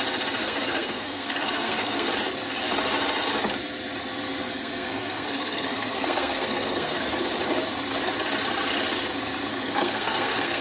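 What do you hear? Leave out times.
Wood lathe running with a turning tool cutting into the spinning bowl blank: a continuous rough shaving noise over the steady hum of the lathe.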